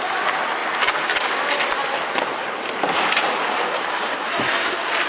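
Ice hockey practice on an indoor rink: skate blades scraping the ice in a steady hiss, with irregular sharp clacks of sticks and pucks.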